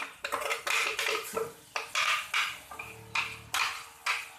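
A run of sharp clinks and knocks, about a dozen, as a glass blender jar and a metal spatula strike the rim and sides of a thin aluminium wok while blended paste is tipped and scraped into it.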